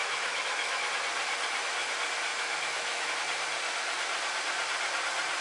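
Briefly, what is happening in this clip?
Epilog Mini laser engraver running through an engraving job: a steady mechanical whir and hiss, with faint steady tones and a low hum that comes and goes as the laser head travels over the workpiece.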